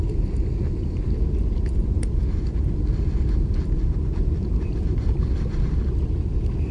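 Steady low rumble of wind buffeting the camera microphone, with a few faint clicks.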